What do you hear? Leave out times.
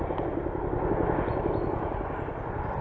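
Boeing CH-47 Chinook tandem-rotor helicopter flying low overhead, its twin rotors giving a loud, steady, fast blade chop.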